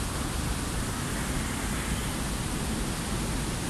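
Cascade d'Angon waterfall falling close by: a steady, even rush of water with no break.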